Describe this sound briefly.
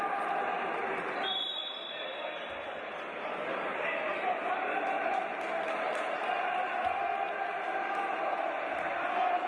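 Handball bouncing on the wooden court of an echoing sports hall, with thuds of play, under constant overlapping voices of players and spectators.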